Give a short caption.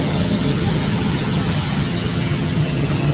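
Steady outdoor background noise with a low rumble and indistinct distant voices, with no distinct event standing out.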